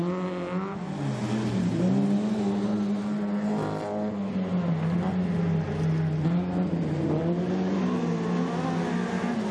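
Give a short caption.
Autocross race cars' engines revving hard on a dirt track. The engine note climbs and drops again and again, with several deep dips before it rises again.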